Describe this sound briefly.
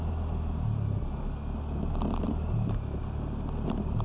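Honda Vario 125 scooter's single-cylinder engine running at riding speed, its note stepping up and down several times. Sharp knocks and rattles come at intervals as it rides over a badly broken village road.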